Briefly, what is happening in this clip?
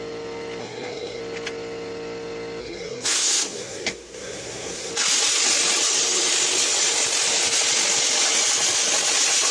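Plasma cutter cutting quarter-inch steel plate.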